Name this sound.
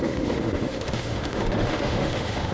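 longboard wheels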